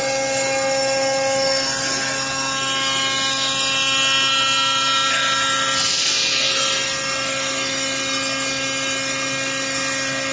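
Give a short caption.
Horizontal mandrel CNC tube bending machine running with a steady hum.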